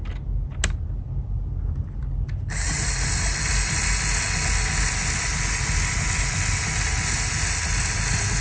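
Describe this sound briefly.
Electric motor of a LEGO Technic RC chassis running its plastic gearbox, drivetrain and V6 piston engine: a steady whirring, ratcheting gear clatter.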